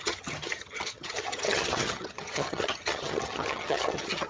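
A sealed cardboard retail box being opened by hand and its cardboard insert pulled out: cardboard scraping and rubbing, plastic crinkling, and irregular small clicks and taps.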